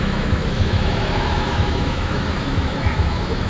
walking in the Street, Traffic sound, Marketplace
East District, Hsinchu City, Taiwan, 16 January 2017, ~09:00